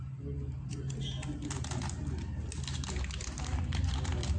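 A small clear plastic zip-lock bag being pulled open and handled, with scattered crinkles and small clicks as the brass SMA connectors inside shift about. A low steady hum runs underneath.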